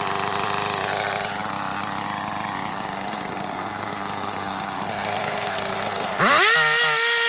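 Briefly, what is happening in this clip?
Two-stroke chainsaw boring and back-cutting into a standing tree trunk.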